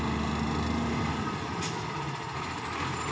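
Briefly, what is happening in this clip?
Iveco side-loader garbage truck's diesel engine running and revving up and down as the truck drives up.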